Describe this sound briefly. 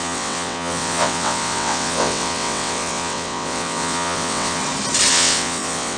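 Takisawa EX-110 CNC lathe running, with a steady hiss of coolant spray inside the guard, a faint steady hum, and scattered light ticks.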